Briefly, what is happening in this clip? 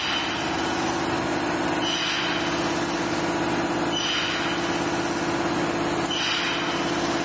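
Hexagonal wire netting machine running.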